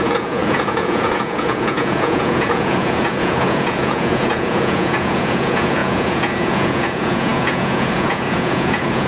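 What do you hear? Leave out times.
Belt-driven edge planer for barrel lids and bottoms.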